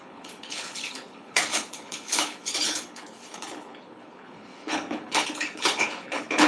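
Metal cutlery clinking and rattling against a dishwasher's cutlery basket and wire rack as a baby's hand pulls utensils out. The clatter comes in two bunches of quick clinks, about one and a half seconds in and again about four and a half seconds in.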